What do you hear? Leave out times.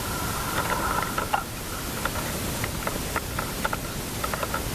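Metal tools and fittings being handled at a fire hydrant.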